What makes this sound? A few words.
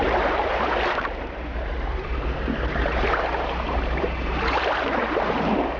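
waves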